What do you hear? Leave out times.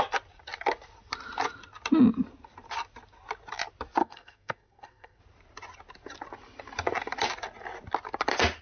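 Clear plastic bags and bubble wrap crinkling and rustling as they are handled and opened, coming in fits and starts with many sharp clicks.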